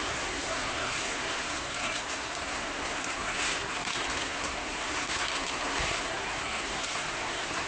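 Thin clear plastic bag rustling and crinkling as it is handled and shaken, with a few sharper crackles near the middle, over a steady background hiss.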